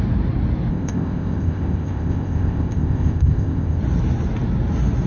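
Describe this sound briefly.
Steady low background rumble.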